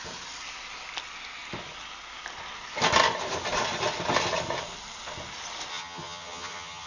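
Chicken in thick gravy sizzling in a pan on the stove, a steady frying hiss. About two and a half seconds in, a louder stretch of stirring and scraping in the pan for a couple of seconds.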